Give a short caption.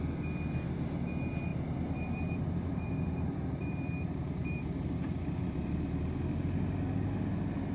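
Hidromek backhoe loader's diesel engine running steadily under load as the front bucket is worked.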